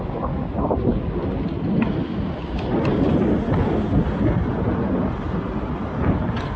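Wind buffeting the microphone on a moving bicycle, an unsteady low rumble, mixed with road noise.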